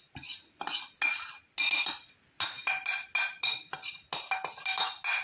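A metal spoon scraping and tapping on a china plate as ground spices are pushed off into a glass bowl: a quick, uneven run of short clinks and scrapes, each with a brief ring.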